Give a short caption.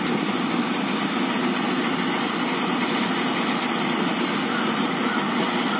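Vishal 435 combine harvester running steadily while it cuts wheat: a continuous, even machine drone.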